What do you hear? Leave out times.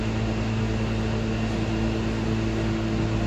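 Steady electrical hum with a constant hiss underneath: room tone. No separate sounds stand out above it.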